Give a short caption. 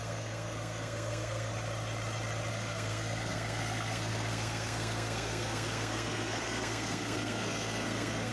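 Diesel engine of a Case backhoe loader with a mounted grader blade, running steadily while working a gravel road.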